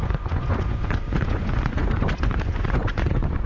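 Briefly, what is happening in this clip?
Heavy wind buffeting on the microphone of a Kymco Xciting 250i scooter riding at speed, a steady roar with its single-cylinder engine mostly buried underneath.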